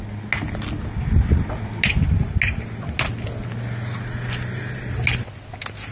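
About six sharp clicks or knocks at uneven intervals, the last about five seconds in.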